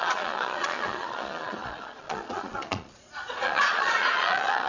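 Studio audience laughing, dying away about three seconds in and then rising again, with a few light knocks in the mix.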